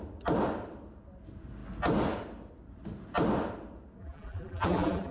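Handgun shots fired one at a time in an indoor range, four of them about one and a half seconds apart, each with a short ringing echo off the booth walls.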